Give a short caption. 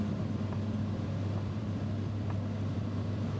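Steady running noise inside the cab of a Czech class 340 electric locomotive travelling at speed: a deep, even hum with rail and running-gear rumble.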